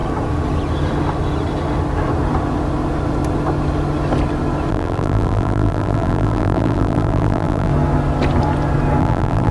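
Steady low hum of a boat motor holding one pitch, growing slightly louder, with a few faint clicks.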